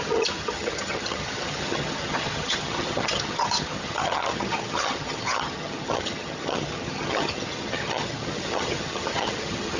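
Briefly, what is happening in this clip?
A person chewing crunchy food with the mouth closed.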